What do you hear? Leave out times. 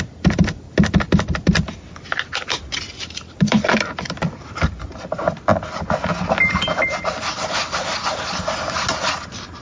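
Inking and stamping with a clear stamp in a hinged stamp-positioning tool.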